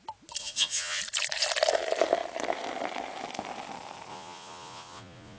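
Beer being poured into a glass, its pitch rising as the glass fills, after a few sharp clicks at the start; the pour dies away toward the end.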